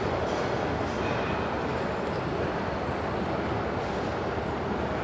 Wien Westbahnhof, Europaplatz, Wien, Österreich - Westbahnhof
waiting for the train